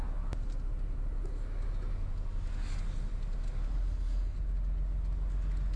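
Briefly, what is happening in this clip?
Loud, steady low rumble of a moving bus heard from inside the cabin: engine and road noise, wobbling slightly in level.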